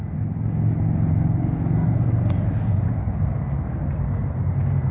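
A steady low mechanical hum, like a motor or engine running without letup, with a faint click a little before the middle.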